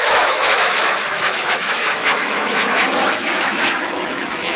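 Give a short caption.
F-16 fighter jet passing overhead.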